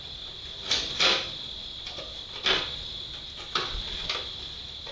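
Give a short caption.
Sharp clicks and knocks of a glass pane and the metal of a gas grill lid being handled and fitted into the lid's window.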